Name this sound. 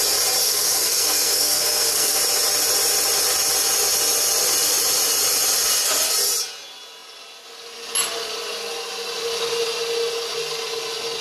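chop saw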